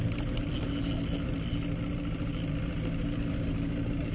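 Small boat's outboard motor running at a steady low speed, giving an even hum. There is a single sharp knock right at the start.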